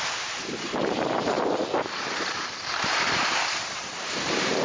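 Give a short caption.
Wind buffeting the microphone of a camera carried by a moving skier, mixed with the hiss and scrape of skis on packed snow.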